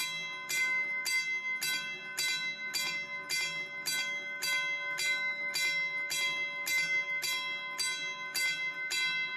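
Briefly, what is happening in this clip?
1950s Western Railroad Supply Company motorized mechanical railroad crossing bell, running on 115 V AC.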